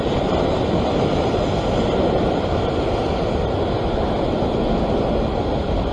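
Ocean surf surging and washing over the rock ledge below, a steady rush of white water, with wind rumbling on the microphone.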